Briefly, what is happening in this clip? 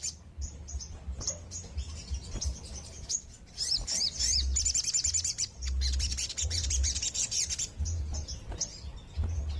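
A caged sogon bird singing vigorously.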